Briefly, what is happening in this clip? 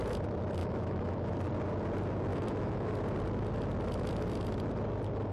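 Motorcycle engines running steadily at riding speed, loud and continuous, with wind rushing over the microphone.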